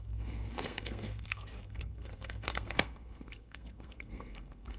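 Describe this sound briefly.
Crunching and chewing of Lucky Corn, a salty Japanese corn puff snack, close to the microphone: irregular sharp crunches.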